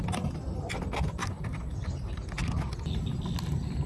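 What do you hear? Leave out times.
A run of small, sharp clicks and taps from a plastic wire connector and its leads being handled and pushed onto a circuit-board header, over a steady low hum.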